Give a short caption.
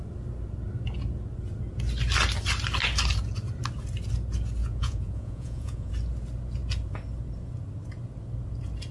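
Slime mixed with mini balls being pressed and stretched by hand, giving scattered soft crackles and sticky pops.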